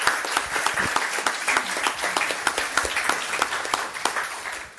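Audience applauding: many hands clapping in a dense patter that thins out near the end.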